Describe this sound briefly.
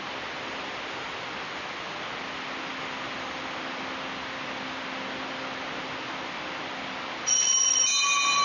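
Steady hiss of room noise.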